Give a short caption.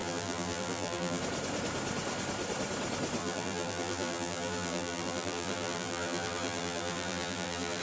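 Helicopter hovering: steady rotor and turbine noise.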